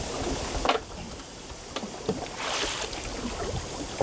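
A hooked fish thrashing and splashing at the surface beside the yacht's stern, with one louder splash about three seconds in, over wind rumbling on the microphone and a few knocks.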